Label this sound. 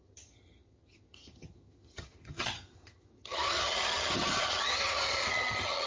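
hand mixer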